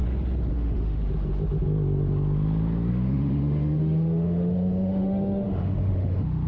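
Yamaha MT-09's three-cylinder engine through a Yoshimura R55 slip-on exhaust, pulling in gear with its pitch rising slowly from about two seconds in, then dropping suddenly near six seconds and running on lower. Wind noise runs under it while riding.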